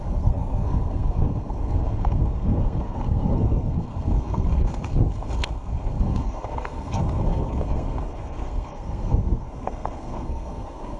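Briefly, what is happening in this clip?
Wind buffeting a handlebar-mounted action camera's microphone while a mountain bike rolls along a rough dirt road: a steady low rumble that swells and dips, with a few faint ticks.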